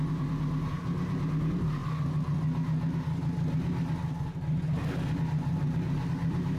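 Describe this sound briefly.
Nissan KA24DET turbocharged 2.4-litre inline-four running at a steady idle just after being started, its spark plugs freshly re-gapped to about 0.025 in to stop it breaking up under boost.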